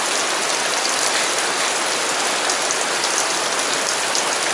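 Steady hiss of water in a river pool, with faint scattered light ticks.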